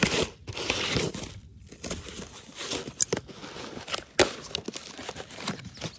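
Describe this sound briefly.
A cardboard toy box being opened by hand: flaps scraping and tearing loose, with a few sharp clicks.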